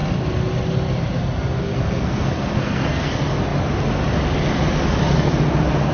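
Steady road traffic of motorbikes and cars passing on a wet highway: a continuous hum of engines under tyre hiss, swelling slightly about halfway through as vehicles pass close by.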